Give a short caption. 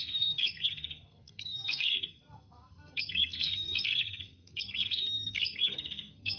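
Bar-winged prinia (prenjak) singing.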